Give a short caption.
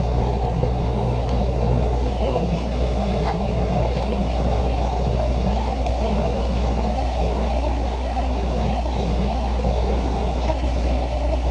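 Steady drone of a Bombardier Dash 8-100's twin turboprop engines and propellers in cruise or descent, heard inside the cockpit as an even low hum under a rushing noise.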